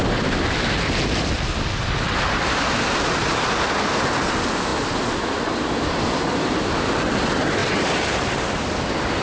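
Ocean swell surging and breaking against a rock ledge, white water washing and foaming over the rocks in a steady rushing wash.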